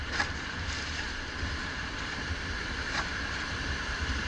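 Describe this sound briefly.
Steady rush of whitewater around an inflatable raft going through a rapid, with wind rumbling on the microphone.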